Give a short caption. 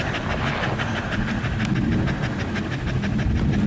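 A dog panting fast and steadily, overheated on a hot walk.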